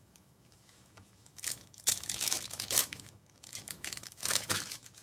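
Foil wrapper of a Topps Chrome baseball card pack being torn open and crinkled in the hands. It comes in two spells of rustling, starting about a second in.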